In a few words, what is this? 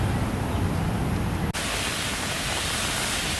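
road traffic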